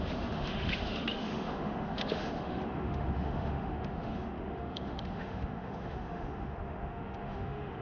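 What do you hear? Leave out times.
Water splashing and sloshing in the shallows as a small blue catfish is held and released by hand, in two bouts of crackly splashes.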